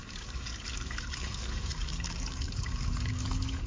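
A steady trickle of running water, even and unbroken, with a faint low hum in the second half.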